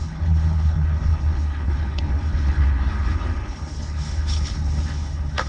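Low, steady outdoor background rumble, with a single sharp click near the end.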